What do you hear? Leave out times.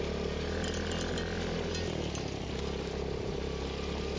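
Coolster 3050C youth ATV's 110cc single-cylinder four-stroke engine running under throttle while riding.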